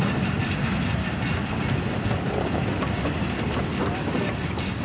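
A long train of narrow-gauge steel skip wagons rolling along the track, their wheels and tipping bodies rattling and clanking continuously.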